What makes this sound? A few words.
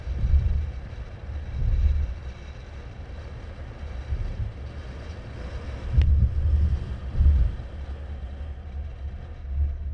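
vehicle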